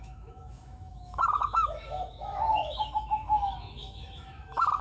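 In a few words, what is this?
zebra dove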